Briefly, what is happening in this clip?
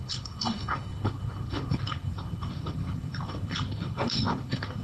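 Close-up chewing and crunching of crispy fried okra (bhindi bhaja), with wet mouth clicks.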